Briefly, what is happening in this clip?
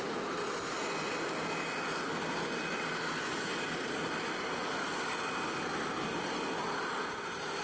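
Steady, loud jet airliner engine noise.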